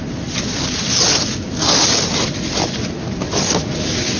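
Clear plastic stretch wrap crinkling and tearing as it is pulled off a crate in several rough bursts. The loudest burst comes about two seconds in, and there is a short sharp snap near the end.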